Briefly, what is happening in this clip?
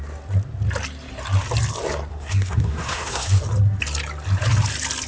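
Water splashing and pouring, with a low pulsing sound underneath.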